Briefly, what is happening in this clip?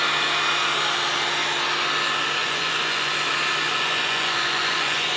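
Hot air gun blowing steadily: a constant rush of air over a low motor hum.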